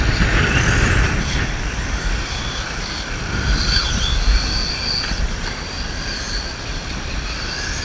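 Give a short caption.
Electric RC race cars with brushless motors whining faintly as they run laps, the whine coming and going, over a low rumble that swells and fades.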